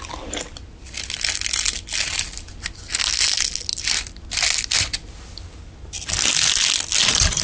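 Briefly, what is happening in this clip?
A bunch of dried flowers, baby's breath and roses, rustled and crushed close to the microphones, giving crisp crackling.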